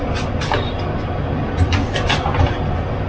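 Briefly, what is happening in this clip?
Kitchen handling sounds: light knocks and clicks of plastic bowls and utensils on a stainless steel sink.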